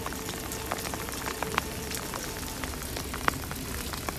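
Rain falling: an even hiss with scattered sharp drop ticks at irregular intervals, over a faint steady hum.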